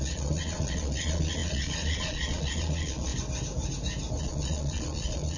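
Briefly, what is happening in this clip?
Takamura Chromax knife blade scraping back and forth on a wet whetstone in quick, steady strokes.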